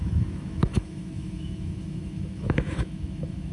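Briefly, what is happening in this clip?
Steady low wind rumble on the microphone, broken by sharp clicks.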